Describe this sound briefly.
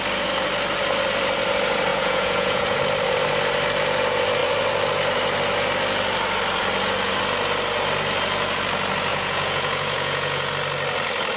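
John Deere 2650 tractor's four-cylinder diesel engine running steadily as the tractor moves and lifts a front-loader grab of logs.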